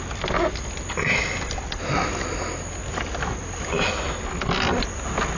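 Hand-handling noises as a fish is worked out of a nylon gillnet in a wooden boat: scattered soft rustles and a few small knocks, over a steady high-pitched hiss.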